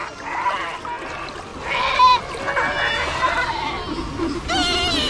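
Fur seal pups calling in a crowded rookery: several high, wavering, bleat-like cries, one after another.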